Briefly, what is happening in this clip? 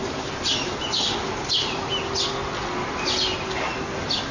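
Bird chirping.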